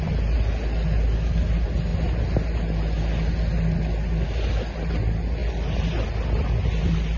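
Wind buffeting the phone microphone and water rushing past a moving boat, over the low steady hum of its engine.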